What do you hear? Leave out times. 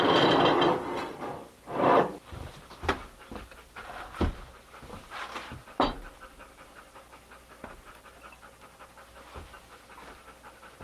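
A golden retriever panting steadily, in quick even breaths, with a few louder knocks and scrapes of dishes and a spatula as lasagna is served.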